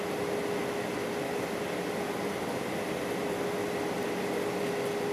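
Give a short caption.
Steady cabin noise of an Airbus A318 airliner on approach, heard from a seat beside the engine: a turbofan's steady drone with airflow rush.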